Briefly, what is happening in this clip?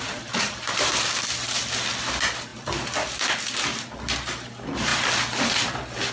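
Plastic bubble-wrap packaging crinkling and rustling in irregular bursts as a parcel is unwrapped by hand.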